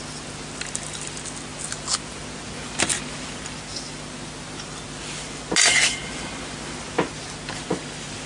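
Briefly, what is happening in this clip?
Scattered light metallic clicks and taps from the parts of a vintage Orlik 153 petrol lighter being handled.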